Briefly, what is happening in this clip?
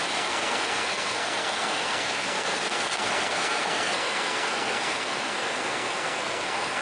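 Steady rushing of river water pouring over rocks into a pool, broken a few times by short splashes from swimmers.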